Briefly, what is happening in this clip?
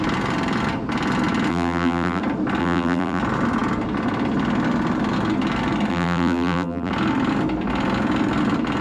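Lift-hill chain of a B&M inverted roller coaster pulling the train up the lift: a steady, loud mechanical rattle.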